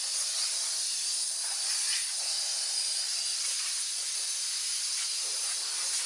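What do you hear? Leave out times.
Compressed-air blow gun blasting a steady, loud hiss of air over a freshly rinsed engine bay, blowing the water off.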